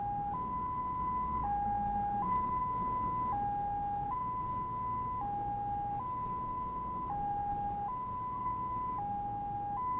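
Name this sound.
siren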